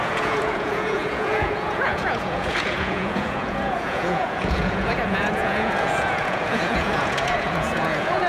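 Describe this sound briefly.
Hockey arena crowd during live play: a steady din of many voices talking and calling out at once, with a few brief sharp knocks.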